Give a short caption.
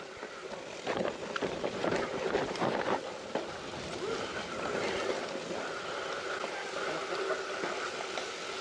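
Mountain bike riding down a rough trail: tyres rolling over dirt and stones, with knocks and rattles from the bike over bumps, a few hits louder than the rest.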